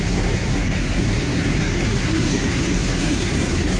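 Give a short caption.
A steady low rumble.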